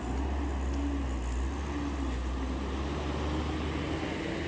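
Diesel engine of a Mitsubishi light truck under load, climbing a steep dirt incline as it passes close by: a steady deep drone that grows louder about half a second in.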